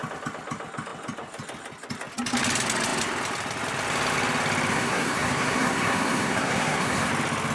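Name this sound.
lawn tractor engine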